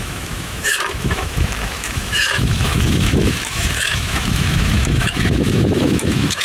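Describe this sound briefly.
Onions, ginger-garlic paste and sliced green chillies sizzling in oil on a large iron tawa.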